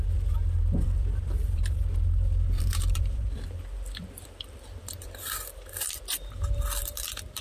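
A person biting into and chewing a raw sugarcane stalk: a series of sharp, fibrous crunches, most of them in the second half. A low steady rumble sits underneath for the first half and fades out.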